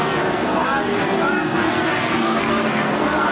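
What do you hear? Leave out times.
A pack of late model stock cars racing on a short oval, their V8 engines rising and falling in pitch as they lap.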